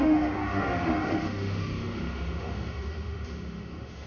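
A cow mooing: one long call of about two seconds, loudest at first and then tailing off.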